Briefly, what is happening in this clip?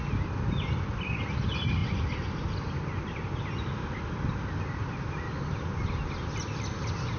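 Birds chirping outdoors, many short high calls scattered throughout, over a steady low rumble.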